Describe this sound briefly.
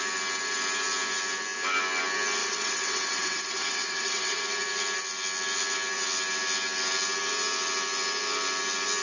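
Pégas 21-inch scroll saw running at a steady speed, its reciprocating blade cutting through wood as an inlay circle is followed around; an even, unbroken machine hum with a hiss over it.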